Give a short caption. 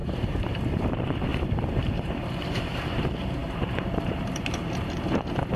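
Wind buffeting the microphone over a boat's engine running steadily at sea.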